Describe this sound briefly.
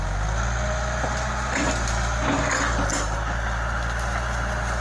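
Hitachi tracked excavator's diesel engine running steadily while its grapple works through felled trees and brush.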